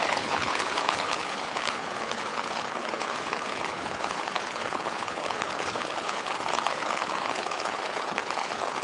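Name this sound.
rain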